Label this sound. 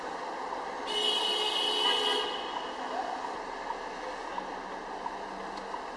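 car horn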